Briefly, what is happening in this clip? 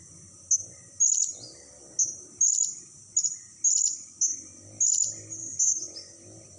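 Blue-crowned hanging parrot (serindit) calling as a lure.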